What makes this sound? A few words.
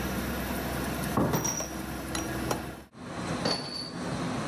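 steel pins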